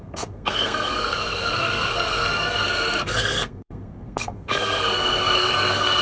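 Small electric pump of an automatic shot dispenser running with a steady whine, pouring a 25 ml shot. It runs twice, each time for about two and a half seconds, with short clicks before and between the runs.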